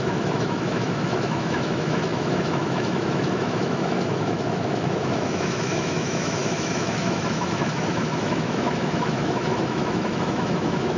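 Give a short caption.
Large air-started diesel generator engine firing up. Separate, evenly spaced firing knocks merge into a steady heavy run as it comes up to speed.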